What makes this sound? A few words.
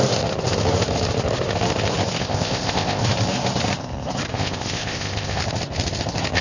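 lawn equipment engine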